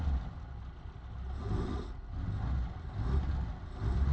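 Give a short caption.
1951 Mercury's flathead V8 on low idle after a cold start.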